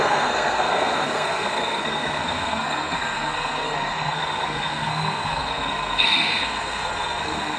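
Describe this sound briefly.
Radio-controlled scale models of a CAT 740 articulated dump truck and a Zettelmeyer ZL 4001 wheel loader working, giving a steady engine-like drone with several held tones.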